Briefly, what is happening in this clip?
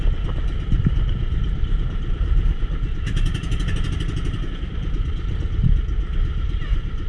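Small engine of an outrigger pump boat running steadily at low speed.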